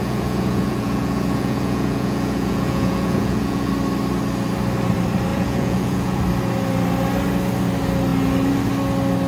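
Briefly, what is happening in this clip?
Menzi Muck M535 spider excavator's diesel engine running steadily under hydraulic work as the machine climbs down a wall. Its pitch rises and dips a little as the load changes, with a couple of short sharp knocks.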